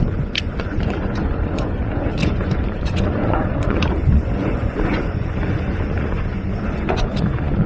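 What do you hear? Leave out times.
Mountain bike rolling along a dirt singletrack: a steady rumble of tyres on the trail with wind on the microphone, and frequent short knocks and rattles from the bike over bumps and roots.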